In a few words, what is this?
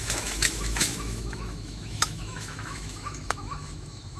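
chicken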